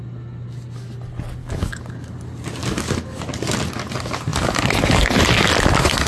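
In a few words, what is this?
rustling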